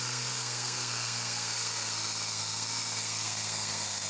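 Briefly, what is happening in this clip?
Turbocharged diesel engine of an International Harvester farm-stock tractor pulling a sled at full throttle, a steady heavy drone.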